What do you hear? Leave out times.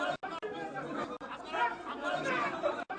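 A crowd of men talking and shouting over one another at once, an agitated hubbub from a scuffle breaking out among supporters.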